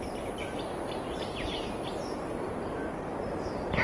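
Steady outdoor background hiss with a scatter of short, high chirps throughout. A brief, louder rush of noise comes near the end.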